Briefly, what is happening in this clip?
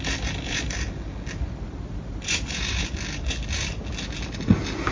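Small hobby servo motors in a 3D-printed robot arm whirring in several short bursts.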